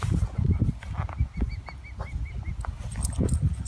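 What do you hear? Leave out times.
Irregular, gusty low rumbling of wind buffeting the microphone.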